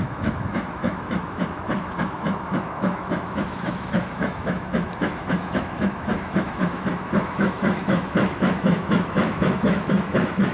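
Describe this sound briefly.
Steam locomotive hauling a passenger train as it approaches, its exhaust chuffing in a steady rhythm that grows louder as it nears.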